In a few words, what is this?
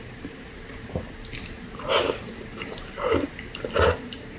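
person eating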